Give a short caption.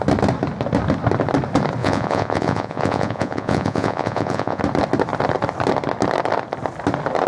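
Fireworks display: a continuous barrage of aerial shells bursting.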